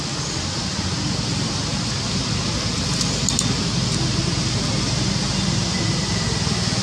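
Steady outdoor background noise, a low rumble with a hiss above it, broken by two sharp clicks close together about three seconds in.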